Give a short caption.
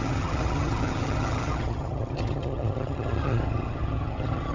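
Honda Monkey's single-cylinder engine running as the bike rides along, with wind rushing over the microphone.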